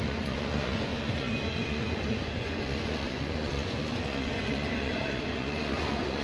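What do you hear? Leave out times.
Freight train of autorack cars rolling steadily past, with a continuous rumble of steel wheels on the rails.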